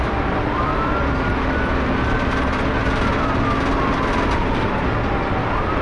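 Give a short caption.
Police car siren on a slow wail.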